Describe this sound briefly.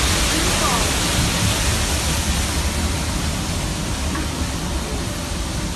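Waterfall rushing, swelling louder as the monorail passes close beside it and fading away afterwards, over the steady low rumble of the moving monorail car.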